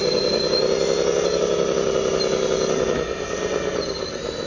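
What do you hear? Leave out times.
Steady engine drone with a low pitched hum.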